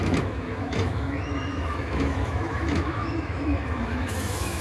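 Metal ladle stirring thin batter in a glass bowl, with a few light clinks against the glass, then a steady hiss starting about three and a half seconds in as the batter is poured into the hot pan.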